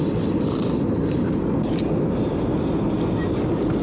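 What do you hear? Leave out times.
Steady cabin noise of a passenger jet in flight: engine and airflow noise heard from inside the cabin.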